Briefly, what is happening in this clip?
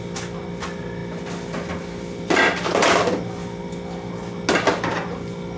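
Kitchen items knocking and clattering as they are moved in and out of a lower cabinet: five or so short clusters of knocks.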